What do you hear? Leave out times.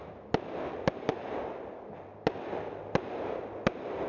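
Fireworks firing in a rapid volley.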